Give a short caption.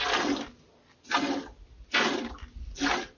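Hand-milking a cow.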